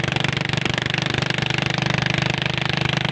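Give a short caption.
Small motorboat's engine running at a steady speed, an even drone with a constant pitch.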